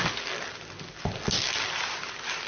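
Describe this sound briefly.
Laces being drawn through the eyelets of a 20-hole Steel Ranger leather boot and pulled tight, with irregular rustling and rubbing of leather and a few sharp ticks.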